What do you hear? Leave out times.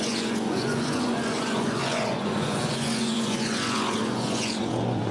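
A field of street stock race cars running hard through a turn, passing close one after another. The engines drone continuously, with a falling pitch sweep each time a car goes past.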